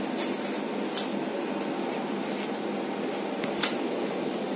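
Steady room hum with a few sharp little clicks and rustles from gloved hands handling a dog's foreleg; the loudest click comes about four seconds in.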